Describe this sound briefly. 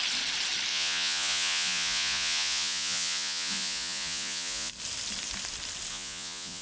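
Halved crayfish sizzling loudly in butter in a hot pan.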